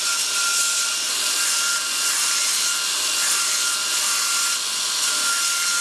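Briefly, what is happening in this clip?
Belt grinder running, its abrasive belt grinding the steel edge of a Chinese cleaver blade: a steady, hissing grind over a constant high whine.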